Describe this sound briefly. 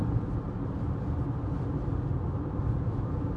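Car cabin noise at highway speed: the steady low rumble of the engine and tyres on the road, heard from inside the car.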